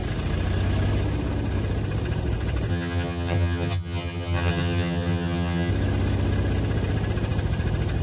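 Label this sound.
truck engine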